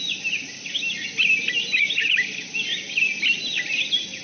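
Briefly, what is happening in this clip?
Dawn chorus of many small birds chirping and trilling in quick, overlapping calls throughout, over a steady faint high hiss.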